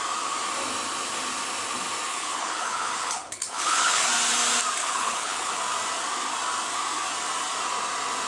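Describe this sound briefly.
Handheld hair dryer blowing steadily, drying a wet cat's fur.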